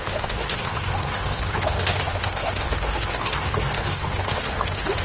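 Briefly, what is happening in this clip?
A stream running and pouring, mixed with the frequent sharp crackle of a campfire.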